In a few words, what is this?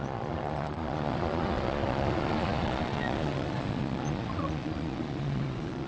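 puppy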